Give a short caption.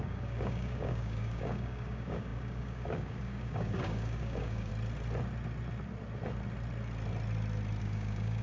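Diesel engines of a Mitsubishi BD2F crawler bulldozer and a tracked excavator running.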